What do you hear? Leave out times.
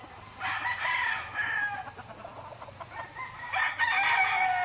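Roosters crowing over and over, about nine crows from several birds at different distances.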